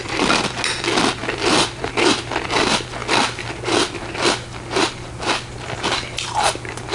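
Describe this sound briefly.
A person chewing a mouthful of crunchy Pickle Rick cereal loops in milk.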